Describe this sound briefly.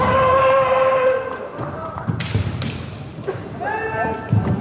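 Kendo fencers' long, held kiai shouts, mixed with sharp cracks of bamboo shinai strikes and thumping stamps on a wooden hall floor.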